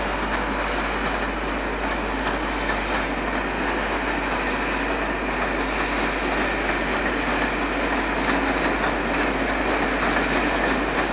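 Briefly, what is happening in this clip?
British Rail Class 86 AC electric locomotive and its coaches rolling slowly through the station pointwork, wheels clattering over the rail joints.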